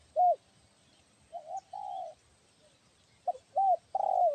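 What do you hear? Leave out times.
Spotted dove cooing.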